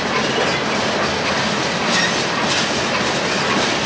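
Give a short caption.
Freight train of tank cars and covered hoppers rolling past close by: a steady, continuous noise of steel wheels running on the rails.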